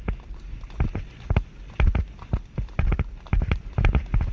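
Hoofbeats of a ridden horse on a dirt woodland track: a quick, uneven run of knocks, about three or four a second, each with a low thud.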